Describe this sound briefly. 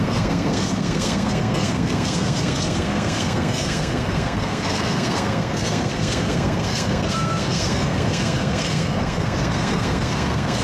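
Long freight train of mostly empty intermodal container flat wagons rolling steadily past: a continuous rumble of wheels on rail with rapid clickety-clack over the rail joints.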